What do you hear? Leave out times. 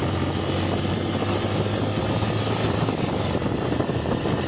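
Honda CG Titan 125 KSE motorcycle's single-cylinder four-stroke engine running steadily under way, its pitch rising and falling a little with the throttle, over a steady rush of wind and road noise.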